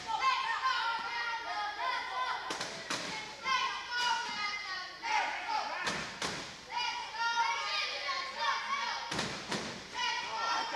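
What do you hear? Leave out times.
Wheelchair rugby play in a gym hall.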